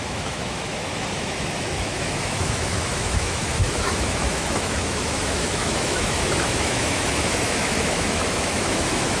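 Rushing water of a waterfall and its creek, a steady hiss that grows gradually louder. Two brief thumps come about three seconds in.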